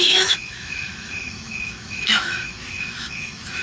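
Insects chirping in a steady, high, pulsing trill, with a brief loud noisy sound in the first half second.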